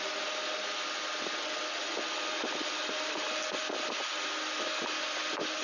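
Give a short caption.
Steady motor hum of an electric fan.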